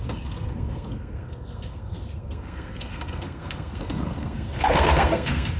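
Domestic pigeons in a loft, cooing softly, with scattered light clicks and scuffs of feet. A short, louder burst of noise comes about five seconds in.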